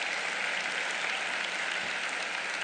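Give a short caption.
Large audience applauding.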